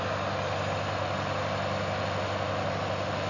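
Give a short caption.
John Deere 4630 tractor's turbocharged six-cylinder diesel running steadily under load while pulling a 12-row corn planter, heard faintly.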